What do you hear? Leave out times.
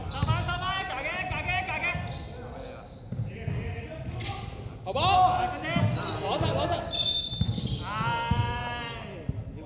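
Basketball game in a large echoing gym: the ball bouncing on a wooden court amid repeated knocks and players' voices calling out.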